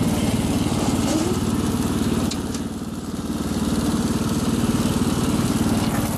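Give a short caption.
1983 John Deere 214 garden tractor's single-cylinder Kohler engine running steadily and smoothly while the tractor is driven.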